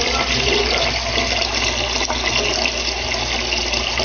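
Tap water pouring steadily into a cooking pot as it is filled with water.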